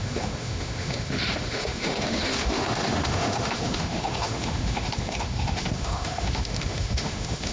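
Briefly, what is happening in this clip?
Hoofbeats of horses walking on a dirt arena, with indistinct voices of people talking in the background.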